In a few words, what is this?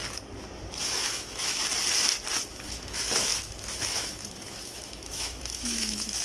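plastic packaging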